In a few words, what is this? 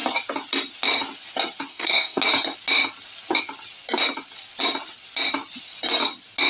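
frying onions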